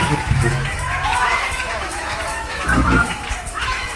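Indistinct voices, not close to the microphone, with low thuds underneath, about a second in and again near three seconds in.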